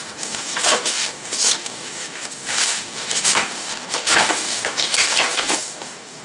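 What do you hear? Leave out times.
Paper pages and tucked cards of a handmade journal being turned and handled.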